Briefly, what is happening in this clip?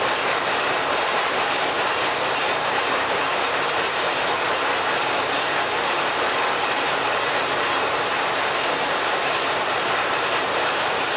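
Large American Tool Works geared-head lathe running steadily, its gears clattering as it turns a brazed cast-iron transmission housing.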